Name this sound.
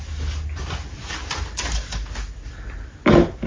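power drill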